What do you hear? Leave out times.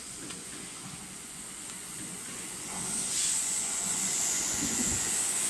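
JR Central 313 series electric train passing through the station without stopping.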